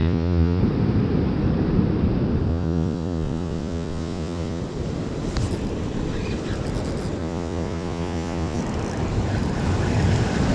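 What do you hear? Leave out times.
Sea surf breaking and washing against rocks, mixed with wind buffeting the microphone.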